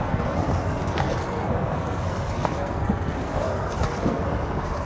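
Water sloshing and lapping close to the microphone as a dragon boat crew paddles alongside, with paddle blades dipping and splashing. A steady low wind rumble sits on the microphone.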